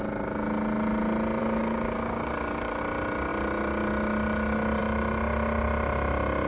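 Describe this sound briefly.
Premium Levella mini-split outdoor unit running.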